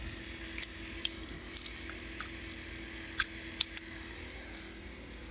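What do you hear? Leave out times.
A pause in pressure washer spraying: a faint steady low hum with about ten short, sharp, light clicks scattered through it.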